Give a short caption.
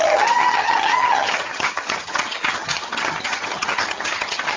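Crowd applauding and cheering.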